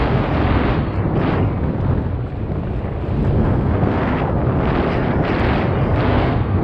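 Wind buffeting a helmet-mounted GoPro's microphone on a mountain bike moving at speed, a heavy steady rush with surges about every two-thirds of a second.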